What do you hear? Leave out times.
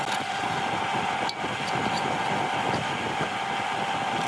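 A bench drill press running steadily as its twist bit bores into a wooden block, throwing up chips.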